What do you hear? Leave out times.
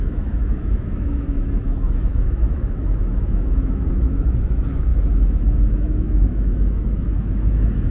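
City street traffic.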